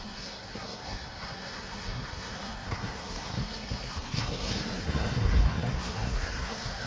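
Axial SCX10 III Gladiator RC crawler driving over rough ground: its motor runs while the tyres crackle and knock over the terrain. The sound builds to a peak about five and a half seconds in, then eases off.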